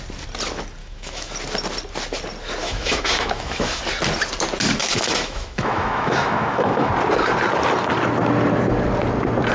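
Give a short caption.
Rapid handling and packing noises: many quick knocks, clatters and clicks of objects being grabbed and moved, with footsteps.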